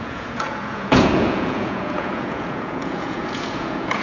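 A single loud crack of a hockey puck being struck, about a second in, echoing around a large indoor arena, with lighter puck-and-stick clicks before and near the end.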